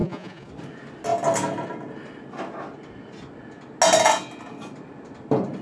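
Metal objects clinking and clattering, with a ringing clatter about one and a half seconds in and one loud bright clank about four seconds in.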